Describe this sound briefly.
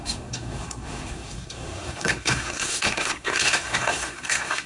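Plastic spoon scooping and scraping beef in barbecue sauce out of an open metal can and spreading it on tortillas in a plastic food tray: scattered scrapes, taps and clicks.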